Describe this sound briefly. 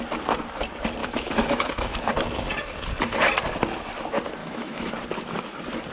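Fezzari Wasatch Peak hardtail mountain bike riding down loose, rocky singletrack: tyres crunching over rock and gravel, with a constant irregular rattle and clatter of knocks from the bike as it bounces over the chunky ground.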